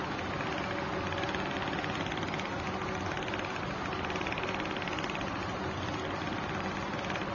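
Computerised 360-degree template sewing machine stitching: the needle runs at a fast, even rate while the head traces around the pattern template, giving a steady mechanical chatter.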